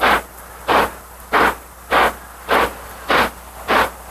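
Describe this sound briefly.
Southern Pacific 4449, a GS-4 4-8-4 steam locomotive, working hard as it backs its passenger train, with sharp exhaust chuffs at a steady beat.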